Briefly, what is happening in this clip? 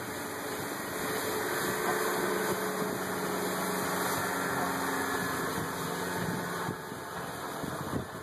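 Motorboat engine running steadily while the boat is under way, with a constant rushing noise over it.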